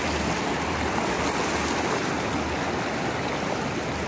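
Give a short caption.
A river in flash flood, its muddy brown floodwater rushing past in a steady, even noise.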